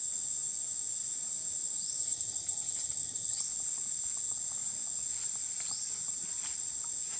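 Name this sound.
insects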